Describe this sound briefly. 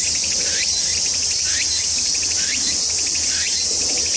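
Chorus of insects.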